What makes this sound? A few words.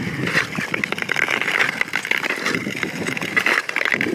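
ice skates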